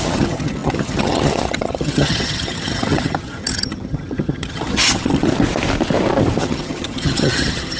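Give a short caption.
Spinning reel being wound in repeated spurts, a mechanical whirring with clicks, as a hooked fish is played from the boat.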